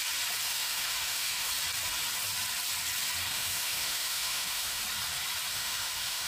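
Steady sizzle of snake gourd and potato pieces frying in hot oil in a wok as they are turned over with a spatula.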